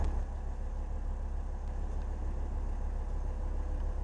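A cruise boat's engine running with a steady low rumble, heard from inside the cabin, after a sharp click right at the start.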